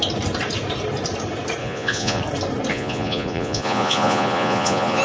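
Breaded paneer patties deep-frying in hot oil in a kadai: a steady sizzle with many sharp crackles and pops. A little under four seconds in, the crackling stops and a smoother, steady hiss goes on.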